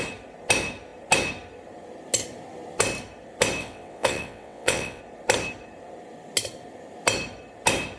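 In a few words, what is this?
hammer on anvil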